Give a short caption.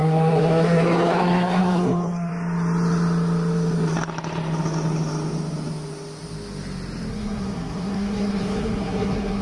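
Porsche 991 911 Carrera S flat-six through an AWE SwitchPath exhaust with X51 Powerkit.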